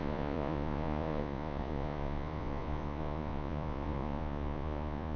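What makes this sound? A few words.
traffic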